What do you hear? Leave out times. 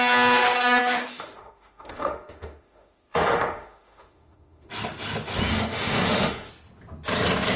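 Jigsaw cutting outlet-box openings through a plywood cabinet back.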